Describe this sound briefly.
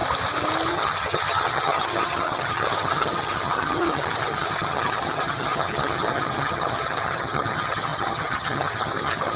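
Pumped irrigation water rushing steadily along a shallow earth channel.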